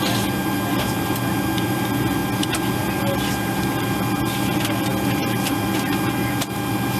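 Steady cabin noise on the flight deck of a Boeing 727 three-engine jetliner: an even hum of the engines and airflow with a few steady thin tones from the cockpit equipment, and a few faint clicks.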